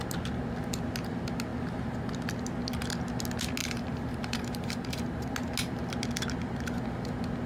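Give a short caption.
Vintage G1 Hot Rod Transformers figure being handled and transformed.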